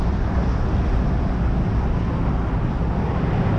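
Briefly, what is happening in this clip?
Wind buffeting the microphone as a steady low rumble, mixed with traffic noise from the highway bridge alongside.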